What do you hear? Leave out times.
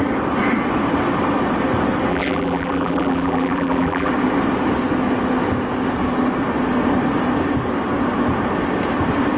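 Running sound inside a JR East E217 series motor car (MoHa E216-2044) moving at speed: a steady, loud rumble of wheels and running gear on the rails.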